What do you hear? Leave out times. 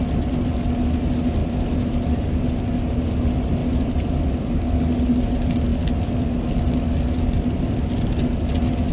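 Steady road noise inside a car's cabin at highway speed: a constant drone of engine and tyres that holds level throughout.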